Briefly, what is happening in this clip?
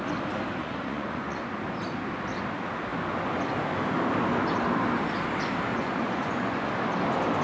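Outdoor ambience.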